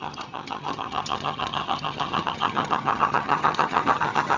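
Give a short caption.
DCC sound decoder in a Bachmann Jubilee model steam locomotive playing steam engine sound through a small bass-enhanced speaker.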